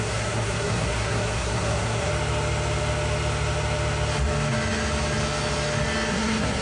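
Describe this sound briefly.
Tormach 1100 CNC mill's spindle running and end mill cutting metal under flood coolant.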